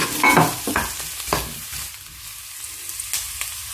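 Garlic and red onion sizzling in oil in a frying pan, with a spatula stirring and knocking against the pan several times in the first second and a half, then a quieter steady sizzle.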